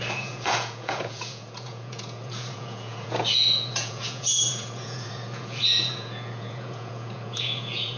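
Two sharp knocks of utensils against cookware about half a second in, then short, high squeaks every second or two as meat sauce is spooned from a pot into a glass baking dish. A steady low hum runs underneath.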